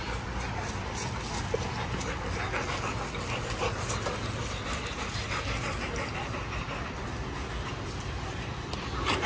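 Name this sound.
dog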